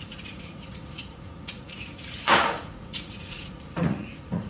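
Kitchen handling sounds: light scraping of a hand peeler on a sweet potato, and one sharp knock of a hard item about halfway through, followed by a few smaller knocks.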